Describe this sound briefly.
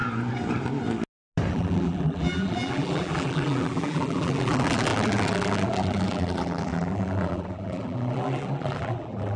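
Rally car engines revving hard, their pitch rising and falling as the cars brake and accelerate through a tyre chicane.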